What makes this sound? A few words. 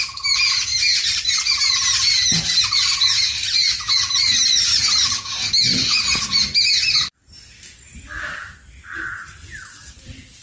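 birds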